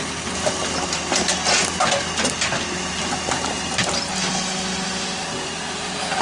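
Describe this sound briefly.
Hitachi EX200 hydraulic excavator's diesel engine running steadily, with frequent sharp clanks and knocks of steel and rock as the machine works through a rocky cut.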